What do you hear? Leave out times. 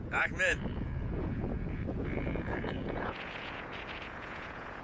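Low, steady outdoor wind noise with faint voices for most of the stretch.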